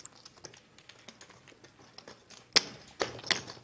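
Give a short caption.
Poker chips clicking irregularly as players handle their stacks at the table, with faint voices murmuring in between.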